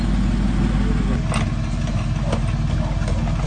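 Heavy rescue truck's engine running with a low, steady rumble, with a few faint knocks.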